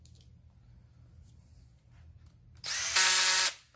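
Cordless drill-driver motor running for about a second near the end, spinning up and then holding a steady whine before stopping abruptly, as it drives in a screw on a chainsaw carburettor's diaphragm cover. A few faint clicks of small parts being handled come before it.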